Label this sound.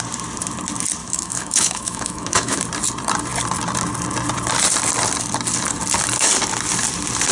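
shrink-wrap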